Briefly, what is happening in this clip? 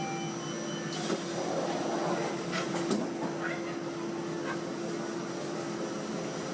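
Light-rail car's onboard ventilation and equipment running with a steady hum and whoosh while stopped at a station.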